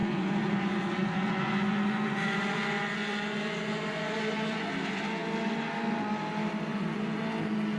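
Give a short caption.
A pack of Mini Stock and Hornet race cars, small four-cylinder compacts, running laps on a paved oval. Several engines sound at once, their pitches rising and falling as the cars accelerate and lift through the turns.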